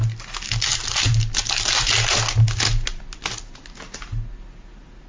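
Crinkly wrapper of a hockey card pack being torn open and crumpled by hand. It makes a dense crackle that stops suddenly about four seconds in.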